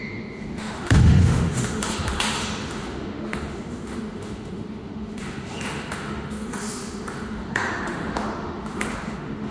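Table tennis play and the pause between points: sharp clicks of a celluloid ball on bat, table and floor. A short high ringing tone comes in under half a second, and one loud thud about 1 s in, then scattered clicks and light knocks as the ball is collected and bounced before the next serve.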